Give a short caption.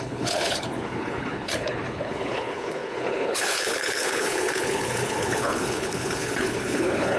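Oxy-fuel cutting torch hissing steadily as it melts away a seized shock-mount nut.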